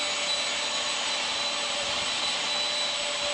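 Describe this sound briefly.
A high-speed electric motor running steadily, with a strong rushing-air hiss and a slightly wavering whine.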